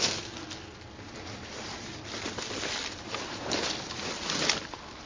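Footsteps rustling and crunching through dry brush and undergrowth: a handful of short, uneven bursts over a quiet outdoor background.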